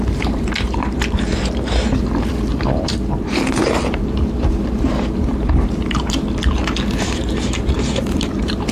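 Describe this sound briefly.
People chewing and biting food, with many sharp, irregular crunches, over a faint steady hum.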